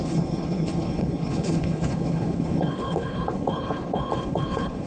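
Handheld control pendant of a Laguna iQ CNC router beeping with each key press as the bit is jogged down to zero on the workpiece: a quick run of about eight short beeps, roughly four a second, starting about two and a half seconds in. Before the beeps a low hum with a faint high whine runs and stops about two and a half seconds in.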